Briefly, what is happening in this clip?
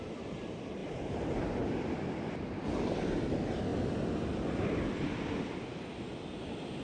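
Ocean surf breaking on a sandy beach, with wind buffeting the microphone.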